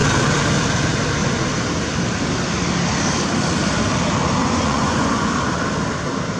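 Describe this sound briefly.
Steady rumble of motor vehicle engine noise.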